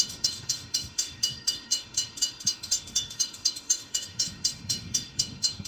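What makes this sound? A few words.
crossing bell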